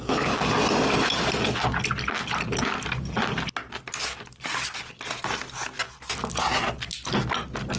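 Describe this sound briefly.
Close-miked wet chewing and mouth smacking of braised kimchi, pork and rice, with a wooden spoon scraping food from a dish and a paper container.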